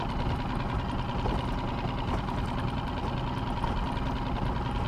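Boat motor running at a steady low speed, an even hum without change.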